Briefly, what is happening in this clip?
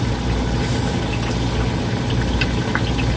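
Steady kitchen background hiss with a low hum underneath and a few faint clicks.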